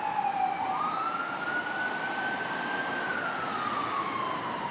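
Ambulance siren on a slow wail, over steady traffic noise. The pitch falls, jumps back up about a second in, climbs slowly for two seconds, then falls again toward the end.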